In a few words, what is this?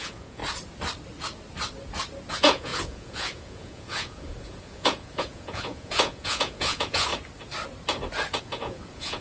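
paintbrush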